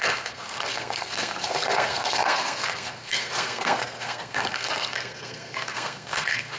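A large diamond painting canvas and its protective cover paper crinkling and crackling as they are handled, in irregular sharp crackles.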